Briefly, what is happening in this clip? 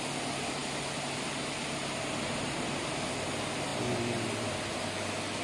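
Large CNC milling machine running in a factory hall without cutting: a steady mechanical hum and hiss from its drives.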